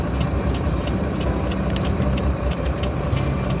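UD Trucks Quester CGE 370's diesel engine idling steadily, heard from inside the cab, with the air-conditioning fan blowing.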